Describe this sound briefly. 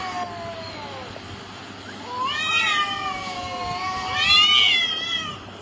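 Two cats yowling at each other in a standoff, the drawn-out, wavering threat calls of a cat fight about to start.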